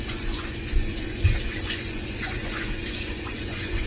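Steady kitchen background hiss with a low hum under it, and two soft knocks about a second in.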